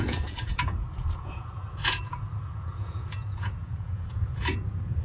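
Sharp metal clinks and knocks as a steel three-point quick hitch is worked against the tractor's lower lift arms, four or so separate strikes with the loudest about two seconds in, over a steady low rumble.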